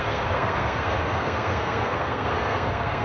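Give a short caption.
Union Pacific double-stack container train rolling past on a curve: a steady rumble and clatter of wheels over the rails.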